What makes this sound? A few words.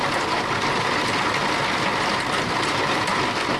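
rain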